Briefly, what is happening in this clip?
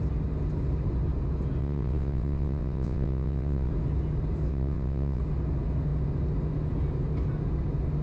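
Steady low cabin roar inside an Airbus A320 in flight: engine and airflow noise heard through the fuselage, with a faint steady whine.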